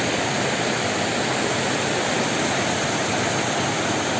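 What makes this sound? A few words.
waterfall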